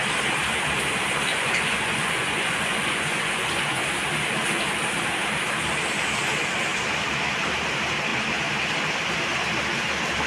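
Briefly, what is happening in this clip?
Heavy rain falling steadily.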